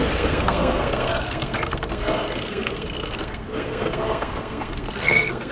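Sailboat winch being cranked, its pawls clicking irregularly as a crew member is hoisted up the mast on a halyard, over steady wind and sea noise. A short rising squeak comes near the end.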